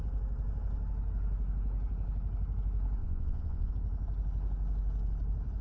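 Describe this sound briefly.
Boat engine idling, a steady low rumble.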